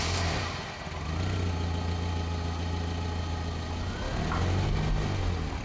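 A sudden loud hit, then a car engine catches and runs at a steady idle, with a brief rev about four seconds in.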